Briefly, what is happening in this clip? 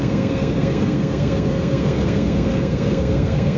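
Cabin noise inside an Embraer E190 airliner while taxiing: its GE CF34-10E turbofan engines running steadily at taxi power, a steady low rumble and hiss with one constant whine above it.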